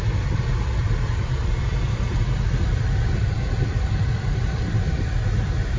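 Steady low rumble of a car driving along, engine and tyre noise heard from inside the cabin.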